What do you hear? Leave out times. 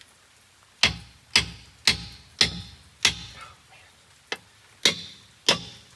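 Hammer blows driving a nut-extractor socket onto a stuck nut on a bus wheel hub.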